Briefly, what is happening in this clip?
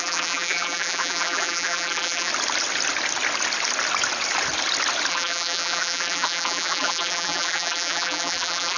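Stream water flowing steadily over rocks, a continuous rushing trickle with fine splashing and little low rumble.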